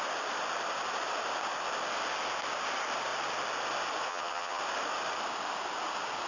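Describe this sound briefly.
Rocky river in spate after heavy rain: fast white water rushing over stones in a steady, loud rush.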